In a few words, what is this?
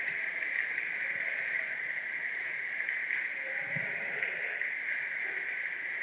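hail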